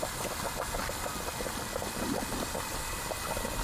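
Hot water bubbling in a large aluminium steaming pot around clay pots of chicken, with many small irregular pops.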